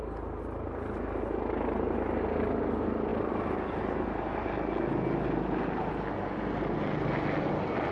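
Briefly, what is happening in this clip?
Helicopter flying overhead.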